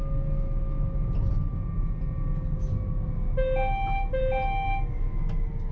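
Electric train's running noise heard inside the driver's cab: a steady rumble with a faint motor whine slowly falling in pitch as the train slows toward a station. About three and a half seconds in, a short two-note tone, low then high, sounds twice.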